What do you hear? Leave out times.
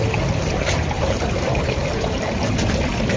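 Water trickling steadily through a hydroponic growing system, with a few light clicks and rustles as kangkung (water spinach) plants are lifted from their pots.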